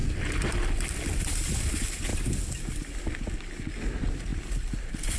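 Mountain bike rolling over a dry dirt trail: tyres on the ground, small rattles and knocks from the bike over bumps, and wind buffeting the camera microphone. Twice, about one and a half seconds in and again near the end, there is a brief dry hiss like grass brushing past.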